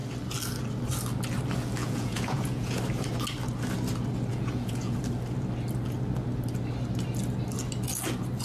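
Crunchy chips and a sub sandwich being bitten and chewed, with several sharp crunches, most in the first half and two near the end, over a steady low hum.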